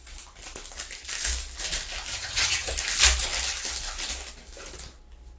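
Foil trading-card pack wrapper being torn open and crinkled by hand, a dense crackling that fades out near the end.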